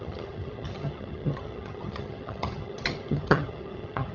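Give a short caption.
Gloved hands handling paper coffee filters and working lotion bars out of silicone molds.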